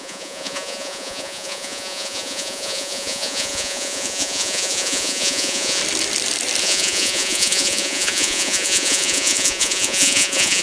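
N-scale model diesel locomotive and its train running past on the track: a steady electric motor whine under a rattle of tiny clicks from the wheels on the rails, growing louder as it approaches and cutting off suddenly near the end.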